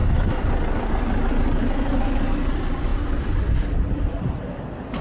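A Citroën Relay delivery van's engine idling close by, a steady low rumble that grows fainter near the end.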